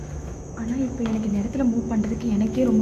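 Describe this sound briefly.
Crickets chirping in a steady high trill. Over it runs a louder low drone that keeps wavering up and down in pitch.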